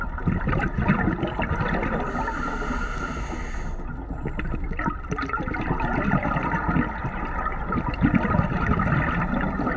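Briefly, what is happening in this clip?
Underwater recording.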